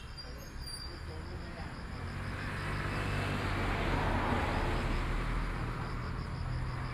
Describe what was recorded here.
Bird call, Insect sounds, traffic sound, An old couple in the next little temple, Binaural recordings, Sony PCM D100+ Soundman OKM II